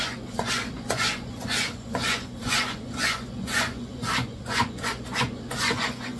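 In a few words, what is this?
dough whisk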